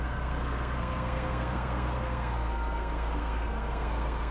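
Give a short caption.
U650 tractor's four-cylinder diesel engine running steadily under load, with a steady high whine alongside the low engine hum.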